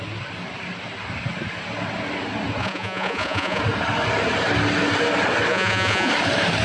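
Shotover Jet boat's engine and water jet, with the rush of churned water, growing steadily louder as the boat speeds closer.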